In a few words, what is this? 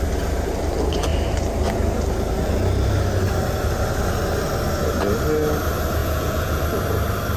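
car engine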